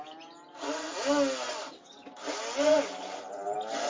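Cordless drill boring holes in wooden boards in three short runs. Each time the motor's pitch rises as the trigger is squeezed and falls as it is let off, over a hiss of the bit cutting wood.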